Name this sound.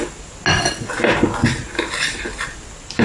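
spoon in bowl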